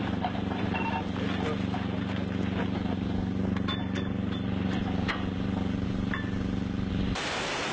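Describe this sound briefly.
An engine running steadily at constant speed.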